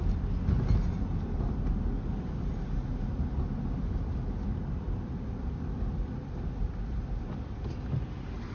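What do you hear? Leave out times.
Car driving on wet pavement, heard from inside the cabin.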